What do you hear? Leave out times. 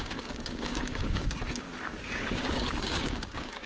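Mountain bike rolling down a dirt singletrack trail: tyres running over dirt and roots, with frequent knocks and rattles from the bike over bumps.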